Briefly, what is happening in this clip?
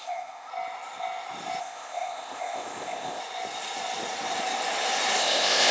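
Container freight train hauled by an EF65 electric locomotive approaching and passing.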